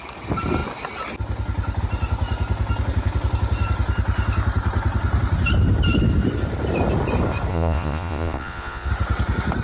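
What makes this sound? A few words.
motorcycle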